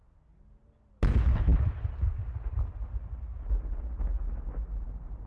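A No. 10 (about 30 cm) Japanese aerial firework shell bursts with a single heavy boom about a second in. A long rolling echo follows and slowly fades.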